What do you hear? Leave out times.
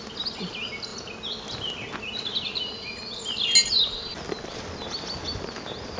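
Forest ambience: small birds chirping and an insect buzzing, broken by a few short bursts of rustling and knocking from camp gear being handled.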